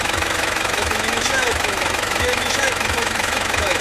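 Tractor engine running, heard from inside the cab, with a low thud in its running about twice a second. A man's voice is faintly heard over it.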